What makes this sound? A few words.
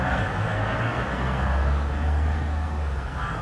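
cat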